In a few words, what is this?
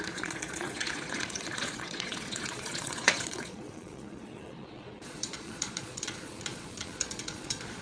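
pouring water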